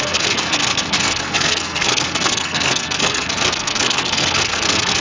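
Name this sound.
aircraft engine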